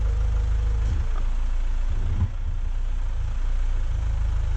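Truck engine of a basket crane running steadily with a low drone; its note shifts about a second in and dips briefly near the middle.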